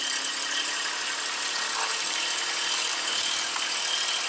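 Tractor engine running steadily, with a couple of faint clicks about two and three and a half seconds in.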